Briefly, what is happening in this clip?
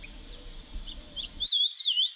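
Ultramarine grosbeak (azulão) singing.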